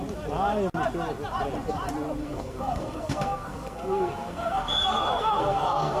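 Several distant voices shouting and calling across a football pitch during play, overlapping one another. A single sharp knock comes about three seconds in, and a brief high whistle sounds about five seconds in.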